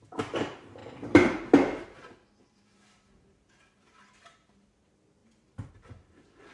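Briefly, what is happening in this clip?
Wooden knocks and clatter as a frame saw is set down and freshly ripped wooden boards are picked up and handled.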